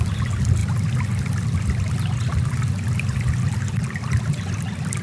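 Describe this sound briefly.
Small woodland brook flowing over rocks: a steady babble and rush of water.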